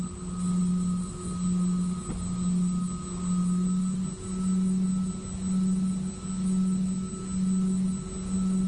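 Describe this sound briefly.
Twin electric motors and propellers of a MyTwinDream FPV model plane running at steady throttle, heard from on board.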